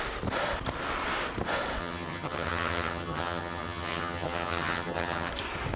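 Bicycle riding along: wind rushing over the microphone with tyre noise, a steady rumble with a few light clicks.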